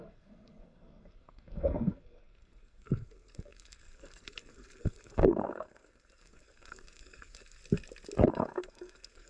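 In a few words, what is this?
water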